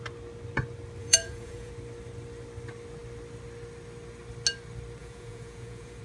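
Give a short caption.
Glass lid of an Aroma rice cooker lifted off and set down: a few light knocks.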